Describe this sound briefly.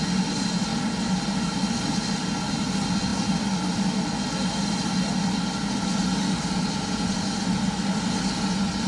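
BR Standard Class 4 steam locomotive No. 76084 standing in steam, a steady hiss of escaping steam with a constant hum under it.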